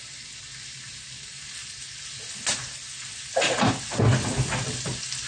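Minced beef sizzling in oil in a small frying pan, a steady hiss. There is a sharp click about two and a half seconds in and a few knocks about a second later.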